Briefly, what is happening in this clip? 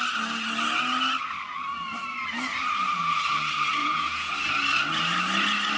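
BMW E36 drift car sliding sideways on concrete: the rear tyres squeal without a break while the engine revs rise and fall again and again as the driver works the throttle.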